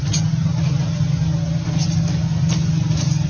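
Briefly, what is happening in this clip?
Steady low rumble with a few faint clicks.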